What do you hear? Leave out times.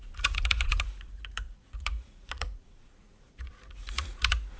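Typing on a computer keyboard.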